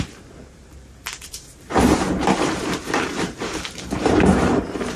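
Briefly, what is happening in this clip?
Baked, dyed gym chalk being crushed: bursts of crunchy, flaky crumbling at irregular intervals with short pauses between.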